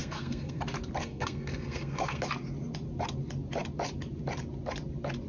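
Paper sticker sheets in a sticker book being handled and flipped through: light, irregular crinkles and clicks of paper.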